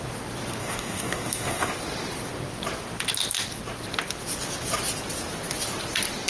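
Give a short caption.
Hard 3D-printed plastic puzzle-box parts being handled and fitted together: irregular clicks and taps as the plates are turned and set against each other, with a few louder knocks.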